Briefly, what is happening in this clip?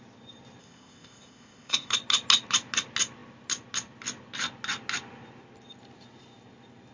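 Flintknapping: a round abrading stone scraped back and forth along the edge of a stone biface (a Clovis point preform) in quick runs of sharp scratchy clicks, roughening the edge before the next strike.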